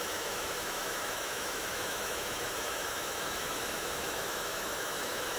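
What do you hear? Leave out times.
Hand-held hair dryer blowing steadily, an even rush of air with a faint high whine.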